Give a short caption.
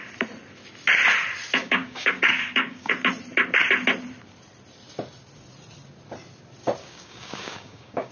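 Kitchen knife chopping vegetables on a wooden cutting board: quick, uneven taps of the blade on the board.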